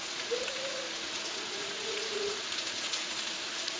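Cornstarch-coated beef slices sizzling steadily in a wok on high heat, with scattered light crackles, as the meat sears undisturbed to brown on one side.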